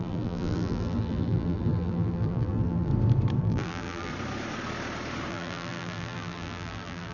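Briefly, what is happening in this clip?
A small community minibus.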